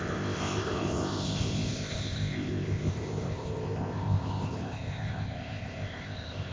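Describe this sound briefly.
Freight cars of a Union Pacific manifest train, covered hoppers and tank cars, rolling past steadily with a continuous rumble of wheels on rail. Thin high wheel squeal comes and goes over it.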